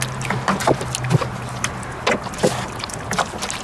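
A wooden spoon stirring thick goulash in a cast-iron Dutch oven, sloshing the stew with irregular knocks and scrapes against the pot.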